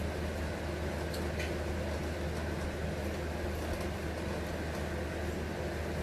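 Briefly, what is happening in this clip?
Steady hum of a room air conditioner running, with a few faint ticks over it.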